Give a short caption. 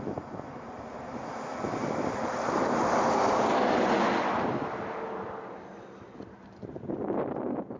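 A truck passing at highway speed.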